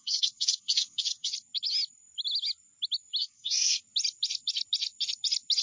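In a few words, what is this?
waterhen chick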